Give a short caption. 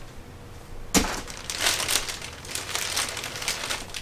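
Stiff clear plastic lure packaging crinkling and crackling as it is handled.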